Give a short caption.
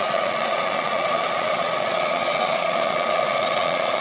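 Electric fan of a model turbine fire-fighting vehicle running at full blast, driving a water mist: a steady whirring rush of air with a constant whine. It grows gradually louder.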